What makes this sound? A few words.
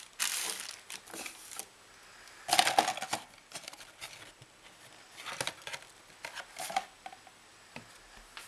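plastic bag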